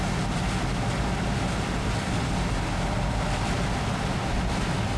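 Wind noise on the camera's microphone: a steady, low, rumbling hiss with no separate events.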